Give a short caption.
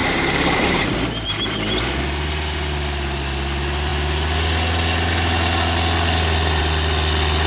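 Rotax engine and propeller of a newly built Sling High Wing light aircraft running on its first-ever start.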